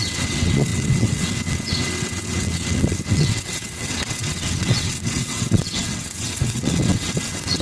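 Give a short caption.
Stick (shielded metal arc) welding on steel: the electrode's arc burns steadily with a continuous crackling hiss.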